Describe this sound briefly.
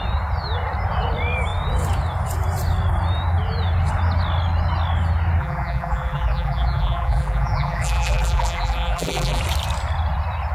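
Small birds chirping and singing on and off over a steady low outdoor rumble, faint overall.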